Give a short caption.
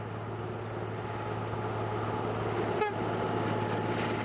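Diesel train on a 760 mm narrow-gauge railway approaching.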